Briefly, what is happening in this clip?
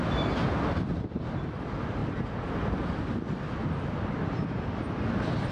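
Freight train of intermodal container cars rolling steadily across a steel railroad bridge: a continuous noise of wheels on the rails.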